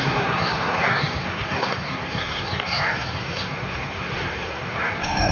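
A chorus of birds calling: many quick, falling chirps over repeated lower calls about once a second. About five seconds in, a steady high-pitched tone joins them.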